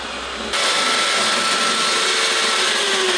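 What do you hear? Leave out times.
Electric stand mixer running, beating waffle batter with a steady motor whine.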